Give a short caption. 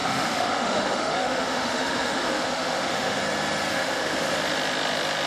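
Engine of a small tracked Holmac tree-digging machine running under working load.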